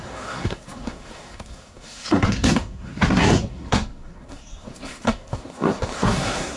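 Knocks, clunks and rustling of a camper trailer's fold-up tent being packed up, with panels and fittings being handled and canvas moving. The sounds come in irregular bursts, loudest about halfway through and again near the end.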